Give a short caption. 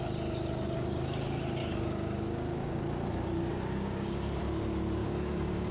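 Rental go-kart driven hard around an indoor track, heard from on board: its motor runs with a steady note, and several short bursts of tyre squeal come as it goes through the corners.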